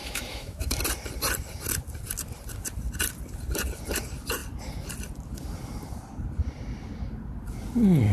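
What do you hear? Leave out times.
Knife blade cutting and scraping bark off an oak log in short, irregular strokes, peeling back the surface to check how deep the woodworm has gone.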